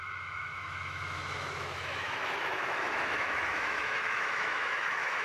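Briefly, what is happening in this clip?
V/Line N class diesel locomotive and its passenger carriages passing at speed.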